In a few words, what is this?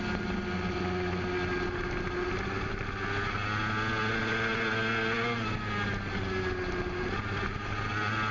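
motorcycle engine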